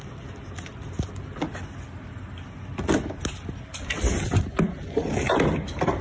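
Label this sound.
pistol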